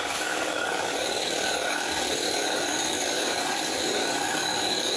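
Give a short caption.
Electric hand mixer running at a steady speed, its beaters whipping chilled whipping cream in a glass bowl up to soft peaks.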